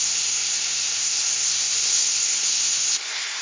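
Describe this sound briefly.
Oxy-fuel cutting torches on an ESAB Suprarex HDX CNC cutting machine hissing steadily as they cut steel.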